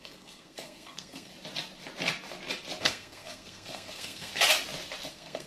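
Scissors snipping through a plastic shipping bag, with the plastic crinkling and crackling in many short bursts; the loudest crackle comes a little past the middle.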